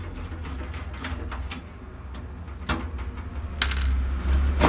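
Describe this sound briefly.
Handling noise: a few sharp clicks and knocks over a steady low rumble.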